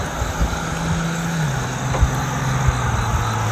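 A motor vehicle's engine running with a steady low hum that drops in pitch about halfway through.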